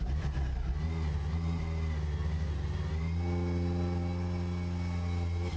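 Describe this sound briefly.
Lancia Delta S4 Group B rally car's twin-charged 1.8-litre four-cylinder engine running and being revved.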